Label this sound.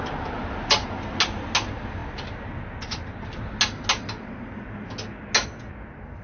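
torque wrench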